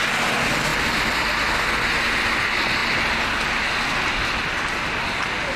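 Double-decker bus passing close by on a wet, slushy road: a steady engine hum under loud tyre hiss and spray from the wet tarmac, fading slowly as it moves away.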